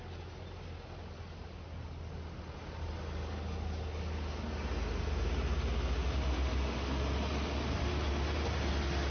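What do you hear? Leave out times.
Heavy diesel trucks, loaded sugarcane trucks and tankers, climbing an uphill hairpin bend.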